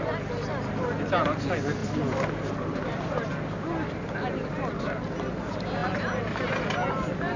During a day off, the main tourist avenue of Copenhagen called Nyhavn. Most people are discreet.